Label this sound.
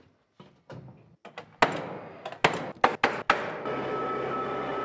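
scissor lift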